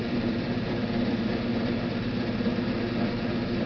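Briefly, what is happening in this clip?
Vertical milling machine running steadily with a large circular cutter on a steel block.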